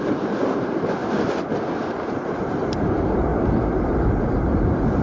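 Boeing 767-300ER's twin jet engines giving a steady rumble as the airliner rolls out down the runway after touchdown.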